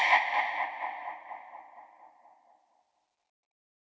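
A logo sting for the end card: one sudden bright, ringing ping that fades away over about two and a half seconds.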